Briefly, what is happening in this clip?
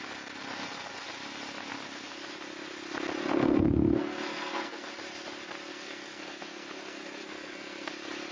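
Husqvarna SMR630 supermoto's single-cylinder four-stroke engine pulling hard at about 100 km/h, heard from on the bike.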